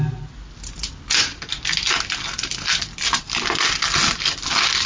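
Plastic shrink-wrap crinkling and tearing as it is peeled off a sealed deck of cards: a run of irregular crackles starting about a second in, with one sharp snap near the start of it.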